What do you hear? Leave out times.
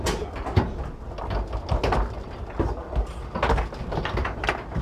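Foosball table in play: the ball is struck and passed by the plastic rod men, and the steel rods slide and clack, giving a run of sharp, irregular knocks and rattles.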